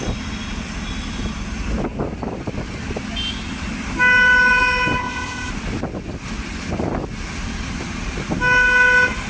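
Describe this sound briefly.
Traffic heard from a moving vehicle.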